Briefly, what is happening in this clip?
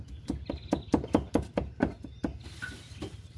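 Large knife chopping spice roots on a wooden stump chopping block.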